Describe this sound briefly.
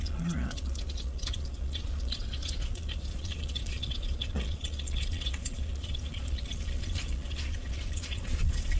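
An egg frying in a hot, oil-sprayed nonstick pan: light, scattered crackling and spitting pops over a steady low hum.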